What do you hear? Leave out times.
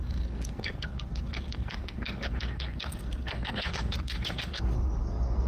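Domestic cat purring steadily while being kissed, with a quick run of short lip-smacking kisses clicking over the purr.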